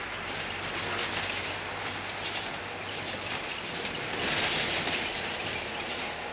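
Steady engine and road noise heard from inside a moving double-decker bus, swelling for about a second midway.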